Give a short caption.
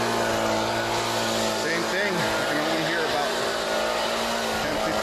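Handheld gas leaf blower's small two-stroke engine running steadily at speed, its pitch wavering slightly as air blows from the nozzle.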